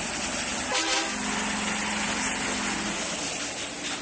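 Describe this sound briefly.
American semi-trucks passing close by, their diesel engines and tyres loud.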